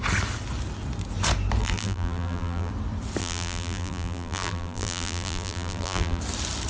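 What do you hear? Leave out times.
Thick, fluffy slime being pressed and stretched by hand, giving irregular sharp crackles and small pops as it tears apart.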